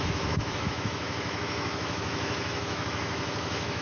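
Shop air compressor running with a steady hum, with two short low thumps near the start.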